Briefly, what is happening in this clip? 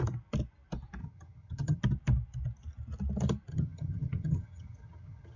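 Typing on a computer keyboard.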